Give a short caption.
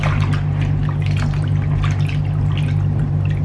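A hand swishing thin slices of young ginger around in salt water in a plastic bowl: irregular small splashes and drips. A steady low hum runs underneath.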